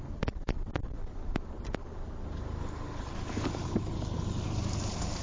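Livewell aerator pump on a bass boat switched on. After a few sharp clicks, a steady pump hum and a hiss of water spraying into the livewell build up from about two and a half seconds in.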